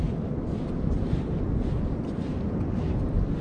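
Wind buffeting the microphone: a steady low rumble that swells and dips slightly.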